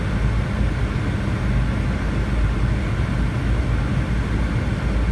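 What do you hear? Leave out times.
Cabin noise of a Boeing 717-200 in its climb after takeoff: the two rear-mounted Rolls-Royce BR715 turbofans running at climb power with airflow over the fuselage, heard as a steady low rumble with a faint whine on top.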